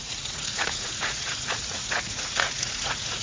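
Sliced zucchini sizzling steadily in bacon drippings in a frying pan. From about half a second in, a wooden pepper mill is ground over it in short crunches about twice a second.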